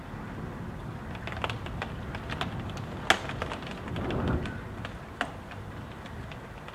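Gusting wind rumbling steadily as heard from inside a house, swelling in a gust about four seconds in. Irregular sharp taps of rain and drips hit the house throughout, the loudest about three seconds in.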